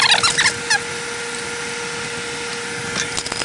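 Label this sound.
metal squeak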